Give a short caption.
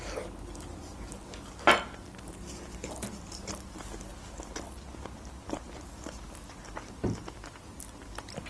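Close-up biting and chewing of quiche with a crumbly shortcrust pastry crust.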